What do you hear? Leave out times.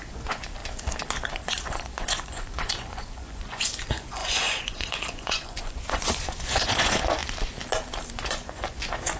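Close-miked eating sounds of chicken ghee roast and khichdi eaten by hand: steady chewing and biting with many small clicks from the mouth.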